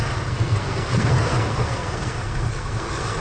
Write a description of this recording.
Grabación metiendo los micros dentro de la tronera del bunker. El acceso al búnker está imposible por estar colmatado